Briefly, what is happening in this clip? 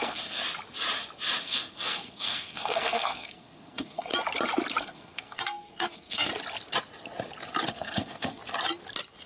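Water splashing and sloshing in several bouts as a woven basket of gravel is dipped and shaken in a shallow stream. Between the bouts, short sharp clicks and scrapes of stones and a digging tool in the wet gravel.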